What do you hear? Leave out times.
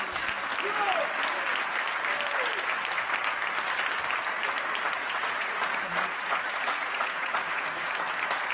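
Large crowd applauding: a long, steady round of clapping, with a few voices calling out now and then.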